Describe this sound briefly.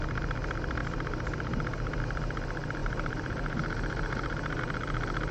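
Computer fan running steadily with a low hum.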